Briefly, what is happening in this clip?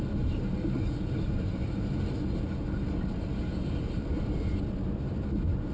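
Car driving along a highway.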